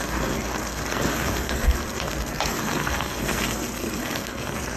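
Tomato-based beef and olive stew cooking in a stainless steel pan with a steady hiss while a wooden spatula stirs it, giving a few light clicks and scrapes against the pan.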